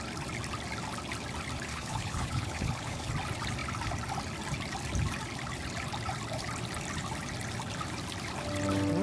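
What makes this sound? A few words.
outdoor ambience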